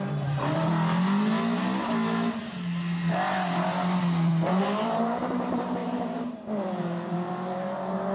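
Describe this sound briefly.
Volvo rally car's 16-valve twin-cam engine at high revs, its pitch climbing steadily as the car accelerates along the stage.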